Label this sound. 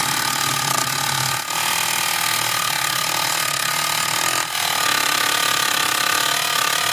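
scroll saw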